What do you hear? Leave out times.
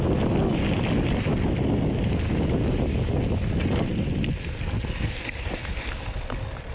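Riding a Poseidon X gravel bike on a dirt fire road: a steady rush of wind on the microphone mixed with tyre rumble on loose dirt.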